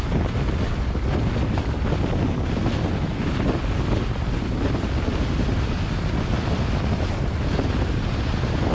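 Steady rumble of a moving car's wind and tyre noise, with wind buffeting the microphone.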